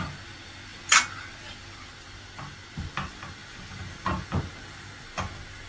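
Kitchen clatter from a metal spoon and a large nonstick pan: a few sharp clicks near the start and about a second in, then light, scattered taps.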